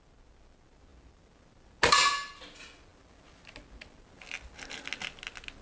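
A single shot from a Daystate Red Wolf .177 PCP air rifle about one and a half seconds in: a sharp crack with a short metallic ring. About two seconds later comes a run of quieter quick clicks and rattles from the rifle being handled.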